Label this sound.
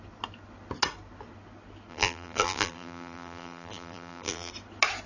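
cutlery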